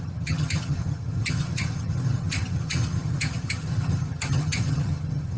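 Scissors snipping stray frizzy ends off curly crochet hair extensions: about a dozen faint, irregular snips over a steady low hum.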